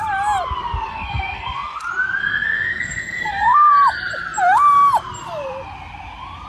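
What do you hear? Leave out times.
A distant fire truck siren wails, slowly rising and falling, while a golden retriever puppy howls back at it in several short, high howls.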